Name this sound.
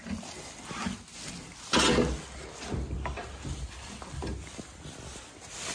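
horse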